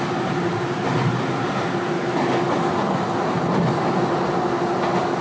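Tobu 50090 series commuter train running at speed, heard from inside the passenger car: a steady rumble and hum, with the wheels knocking over rail joints three times.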